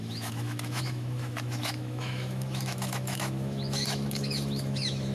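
Raw chicken being cut into small pieces by hand on a blade, giving scattered sharp clicks and snips. Small birds chirp briefly high above a steady low hum.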